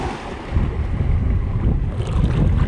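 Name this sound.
wind and waves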